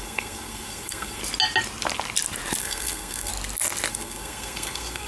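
Close-miked eating: chewing and small mouth clicks after a spoonful of lentil soup, then a crisp bite into a slice of pizza about three and a half seconds in.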